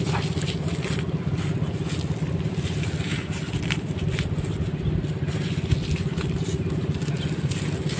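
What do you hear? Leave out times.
Hands digging a mud crab out of wet pond mud: scattered short squelches and scrapes over a steady low rumble.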